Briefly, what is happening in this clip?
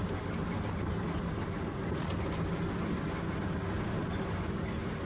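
Mitsubishi Fuso truck's diesel engine and road noise heard from inside the cab while driving.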